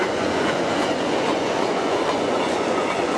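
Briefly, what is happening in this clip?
Freight train of double-deck car-carrier wagons rolling past: a loud, steady rumble and clatter of steel wheels on the rails, with faint high steady tones ringing over it.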